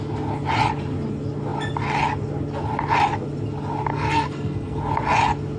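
Cutco cheese knife slicing through a cheese-filled pepperoni stick on a plastic cutting board: about six short cutting strokes, roughly one a second, with a sharp click now and then.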